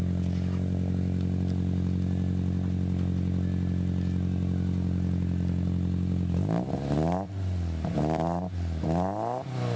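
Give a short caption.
2017 Subaru Impreza's 2.0-litre flat-four idling steadily through a Nameless aftermarket muffler, heard at the exhaust tip.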